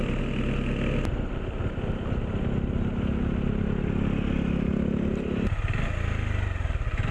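Motorcycle engine running under way, with its note dropping suddenly about five and a half seconds in as the bike slows and pulls off the road.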